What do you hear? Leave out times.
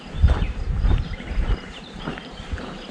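A hiker's footsteps on a dirt path through grass.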